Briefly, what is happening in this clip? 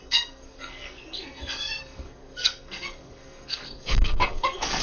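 Chickens clucking in a coop, with scattered short calls.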